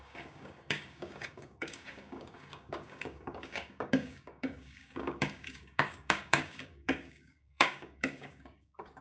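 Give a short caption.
Handfuls of oil-marinated black olives dropping into a plastic food container, with quick taps and knocks of olives and fingers on the plastic and the bowl.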